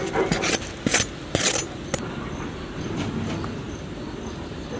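Steel spoon scraping and clinking against a steel plate while chopped tomato and onion are mixed, a handful of sharp scrapes in the first two seconds, then quieter.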